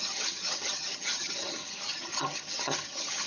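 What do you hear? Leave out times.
Wooden spoon stirring and scraping a roux of flour, butter and bacon fat in a nonstick saucepan, with a light sizzle as the roux cooks.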